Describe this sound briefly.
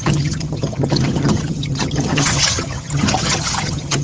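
Wind buffeting the microphone and water lapping and slapping against a kayak hull at sea.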